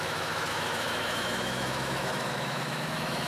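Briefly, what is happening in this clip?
Heavy truck V8 diesel engines, a Mercedes and a Scania 164L 580, running loud through open exhaust pipes, idling and being revved.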